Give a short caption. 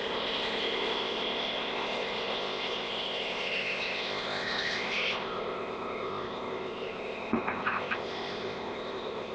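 Old cast-iron thickness planer running with a steady hum, its cutterhead planing wooden boards fed through one after another. The high cutting noise swells while a board is in the machine and drops back to the motor's hum between boards, several times over.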